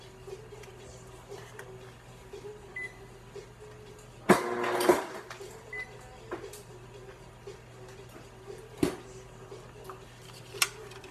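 Steady hum of a running kitchen appliance, holding one constant tone. A loud, sudden noise lasting under a second breaks in about four seconds in, and there are single sharp knocks later.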